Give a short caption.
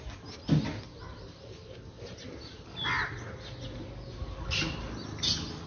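Birds calling and chirping now and then outdoors.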